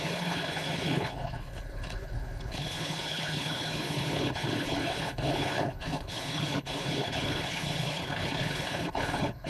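Wood lathe hollowing a spinning tree-root blank: a steel hollowing tool cutting inside the opening, a continuous rasping scrape of wood shavings. It eases off for about a second just after the start and breaks briefly three more times as the tool lifts off the wood.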